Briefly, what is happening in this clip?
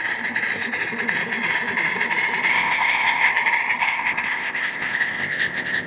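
16mm-scale live steam locomotive, a modified Locobox Sophie fitted with a Summerlands Chuffer, chuffing steadily as it hauls a train of small wagons, with the wheels clicking over the rail joints.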